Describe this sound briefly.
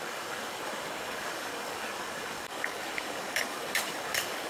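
Stream water running.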